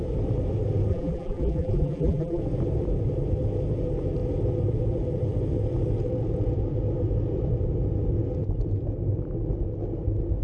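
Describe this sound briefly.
Steady low rumble of wind buffeting a bike-mounted camera's microphone, mixed with road-bike tyres rolling fast on asphalt.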